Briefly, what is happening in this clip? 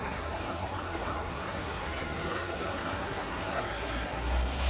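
Several fire-engine sirens wailing together, their rising and falling tones overlapping.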